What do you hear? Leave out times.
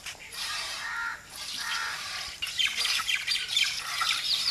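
Hand-milking: jets of milk squirting into a steel pail in a quick, steady rhythm.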